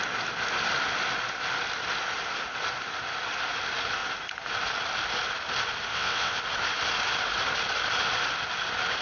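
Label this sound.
sea surf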